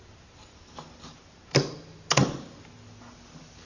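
Two sharp clicks about half a second apart as the air flow control knob on a Miller FiltAir 130 fume extractor is turned, with a few lighter ticks before them. After the clicks comes a faint steady hum from the extractor running on a low flow setting.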